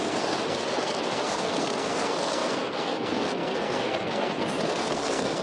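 Strong gusting wind blowing across the camera microphone: a steady, loud rushing noise.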